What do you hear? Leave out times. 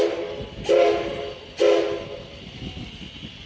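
C11 steam tank locomotive's whistle. A short burst of steam hiss comes first.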